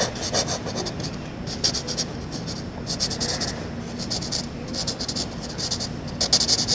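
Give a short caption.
Felt-tip marker scratching rapidly back and forth on paper, colouring in small patches. The sound is faint and comes in about ten short bursts of quick strokes with brief pauses between.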